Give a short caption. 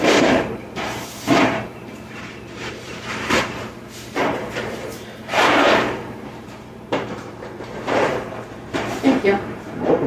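Cardboard boxes of dry pasta being handled and set onto shelves, with irregular knocks, thuds and scuffs.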